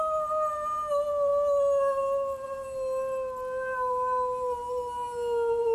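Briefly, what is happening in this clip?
A person imitating a wolf howl with cupped hands.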